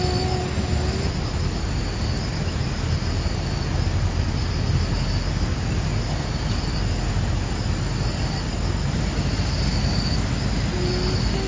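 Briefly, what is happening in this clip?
Crickets and other insects chirring: a steady high note with brief gaps, and beneath it a rapidly pulsing trill, over a low background rumble.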